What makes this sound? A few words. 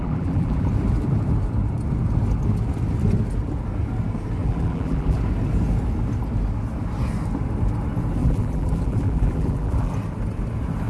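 car interior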